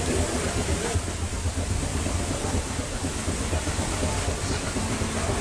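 Steady low rumble with a constant rushing, rain-like water noise from the ride boat's flume and machinery, with no clear single events.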